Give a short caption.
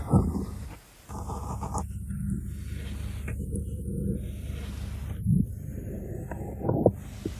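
Japanese hand gouge (maru nomi) paring wood.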